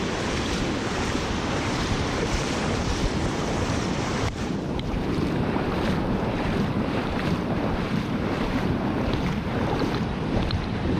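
Sea surf washing and wind buffeting the microphone, a steady dense rush of noise, with one sharp knock about four and a half seconds in.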